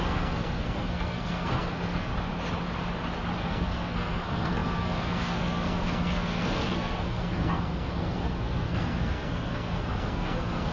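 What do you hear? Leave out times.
Car driving slowly, heard from inside the car: steady engine and road noise with a low, even hum.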